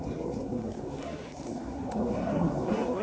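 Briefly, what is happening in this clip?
Military jet aircraft rumbling over a training range, swelling and fading.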